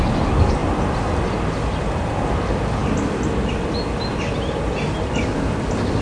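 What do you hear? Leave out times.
Outdoor ambience.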